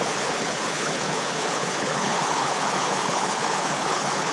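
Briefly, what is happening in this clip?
Steady rushing noise of water circulating and splashing in a large aquarium's filtration system.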